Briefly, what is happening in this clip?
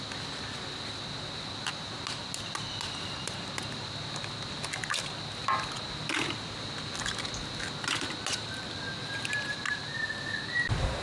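Eggs being cracked one after another on the rim of a large steel bowl: irregular sharp cracks and taps, some clustered closely, over a steady high insect drone.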